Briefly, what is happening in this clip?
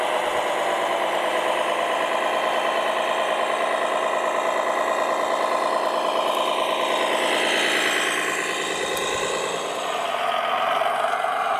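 Large radio-controlled model fire trucks driving, their drive making a steady engine-like running sound with several pitches.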